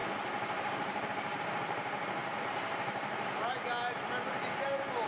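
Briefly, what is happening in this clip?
Go-kart motors running in a steady drone with a held tone while the karts wait at the pit exit.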